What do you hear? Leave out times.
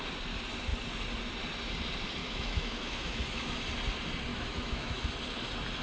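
Steam locomotive 60163 Tornado standing with steam hissing steadily.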